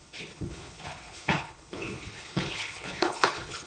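Small objects being handled and set down on a wooden table: a handful of irregular soft knocks and rustles.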